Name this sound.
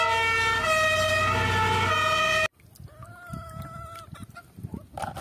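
siren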